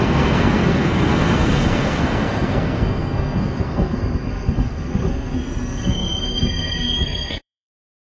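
A diesel-hauled passenger train, an SU42 diesel-electric locomotive and Intercity coaches, passing close along a station platform with a loud rumble of engine and wheels. About two-thirds of the way through, high squealing tones from the wheels and brakes come in as the train slows, and the sound cuts off suddenly near the end.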